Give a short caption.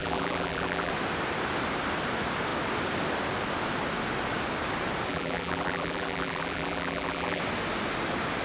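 Steady wash of ocean surf, mixed with wind.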